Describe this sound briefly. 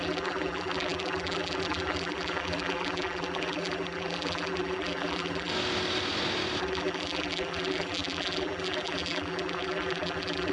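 Construction-site machinery engines running: a steady drone with a constant hum in it.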